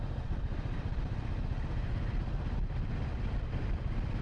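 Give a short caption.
A moving vehicle's loud, steady low rumble.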